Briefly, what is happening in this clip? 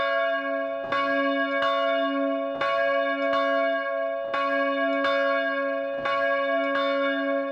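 Large church bell rung by a rope, its hum sounding throughout. It gives a few lighter, spaced strokes.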